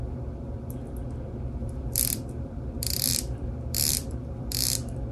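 Tudor Black Bay 58 steel dive watch being handled, making about five short bursts of small metallic clicking from about one and a half seconds in, over a low steady hum.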